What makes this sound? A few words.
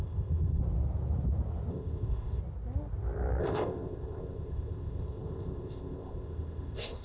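wind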